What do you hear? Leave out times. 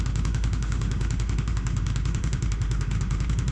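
A Can-Am Renegade ATV's V-twin engine running at low revs as the quad crawls at walking pace. It is steady.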